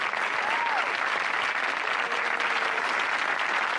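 Sitcom audience applauding steadily, then cutting off abruptly near the end.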